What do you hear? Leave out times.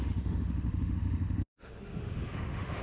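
Adventure motorcycle engine running steadily while riding along a dirt track, with wind rushing over the microphone.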